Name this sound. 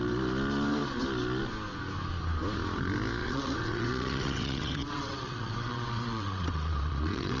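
motorcycle engine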